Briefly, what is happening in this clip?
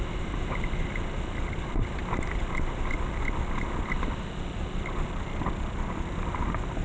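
Handling noise of a spinning rod and reel against a chest-mounted microphone as a lure is cast and reeled in.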